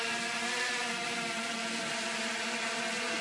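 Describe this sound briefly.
Quadcopter drone hovering overhead, its propellers giving a steady buzzing whine whose pitch wavers slightly.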